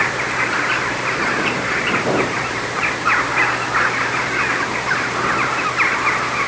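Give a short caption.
A flock of crows cawing, many voices overlapping in a faint, continuous chatter of short caws.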